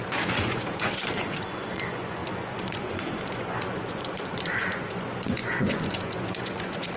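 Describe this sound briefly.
Crinkling and crackling of plastic Pulse candy wrappers being torn open and unwrapped by hand.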